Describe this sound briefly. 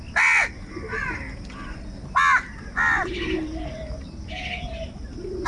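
A flock of house crows cawing at irregular intervals, short harsh calls that sometimes come in quick pairs or runs, several of them loud.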